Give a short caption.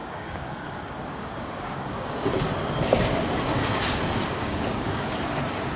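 A heavy road vehicle passes close by.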